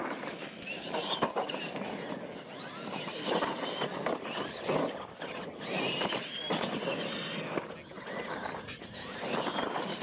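Electric RC monster trucks racing on a dirt track: high motor whine that rises and falls with the throttle over the noise of tyres churning dirt, with several sharp knocks as the trucks hit and land off the jumps.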